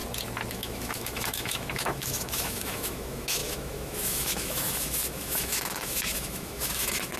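Paper rustling as manuals and sheets of paperwork are leafed through and handled: a scattered run of crisp crinkles and page flicks, louder in a quick cluster near the end.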